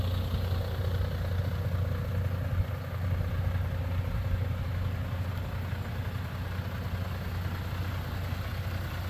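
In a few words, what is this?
truck engine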